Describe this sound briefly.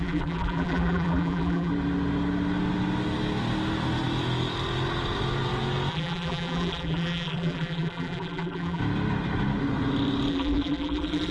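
Race truck's engine heard loud from inside the cockpit at racing speed.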